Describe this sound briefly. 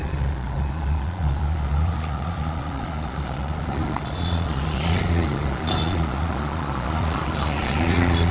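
Small diesel engine of a tracked rice-hauling tractor running under load as the crawler climbs a bank, with a few metallic clanks.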